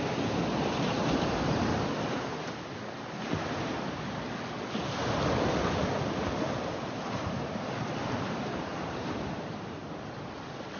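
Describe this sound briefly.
Ocean surf.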